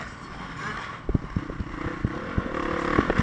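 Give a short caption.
Honda CRF450 single-cylinder four-stroke dirt bike engine revving up and easing off again and again while being ridden over a dirt track, heard through a helmet-mounted camera. Sharp knocks come here and there throughout.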